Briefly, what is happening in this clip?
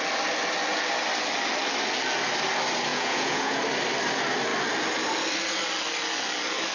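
Tour-Type modified race cars running at racing speed around a short oval, their V8 engines blending into a steady, loud drone.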